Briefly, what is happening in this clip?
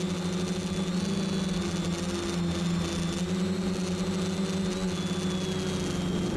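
Quadcopter's electric motors and propellers running in flight, heard close up from the onboard camera: a steady hum with a high whine that wavers in pitch.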